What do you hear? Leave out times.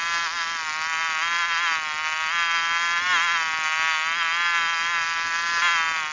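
Small engine of a mini excavator running as a steady buzzing drone, its pitch wavering up and down as the machine digs and tracks across the field.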